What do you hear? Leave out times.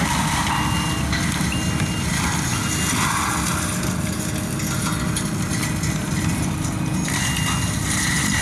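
Kubota compact track loader's diesel engine and forest mulcher head running steadily under load, with irregular louder knocks as the head chews into the ground and brush.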